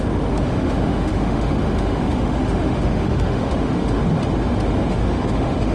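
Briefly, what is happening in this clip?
Rain falling on a vehicle: a steady hiss over a low rumble.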